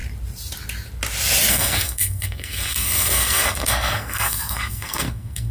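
A picture-book page being turned: paper rustling and sliding for a few seconds, with a few small clicks.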